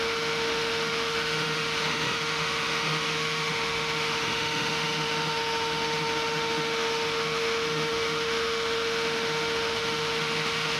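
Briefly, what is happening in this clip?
Desktop CNC milling machine running a G-code program, its spindle and end mill cutting a groove along a wooden CO2 dragster blank with a steady whine.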